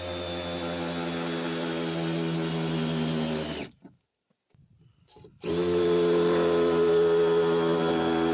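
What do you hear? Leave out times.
Power drill driving screws into framing lumber as temporary clamps.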